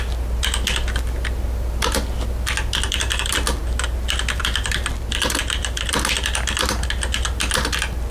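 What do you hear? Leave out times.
Fast typing on a computer keyboard.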